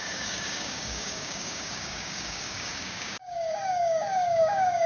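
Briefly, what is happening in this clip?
A steady hiss of street noise.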